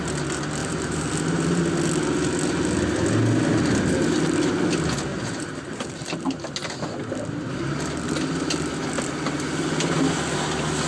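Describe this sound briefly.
Land Rover Defender engine working under load as it drives over a rutted mud track, heard from inside the cab.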